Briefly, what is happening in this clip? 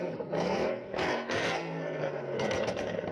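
Ford Mustang GT (sixth generation) 5.0-litre V8 revving through an ARMYTRIX cat-back valvetronic exhaust.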